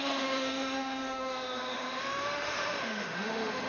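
Several large-scale RC racing boats with 26–35 cc two-stroke petrol engines running flat out in a race, one passing close by with a high, buzzing engine note. About three seconds in, the pitch drops briefly and then climbs again.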